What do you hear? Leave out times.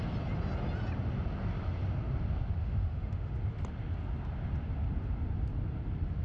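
Airbus A330-243's Rolls-Royce Trent 700 turbofans at takeoff thrust during the takeoff roll and rotation: a loud, steady, deep jet noise that slowly grows quieter as the airliner moves away.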